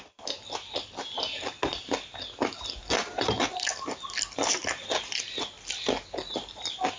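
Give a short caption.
Close-miked mouth sounds of a person eating.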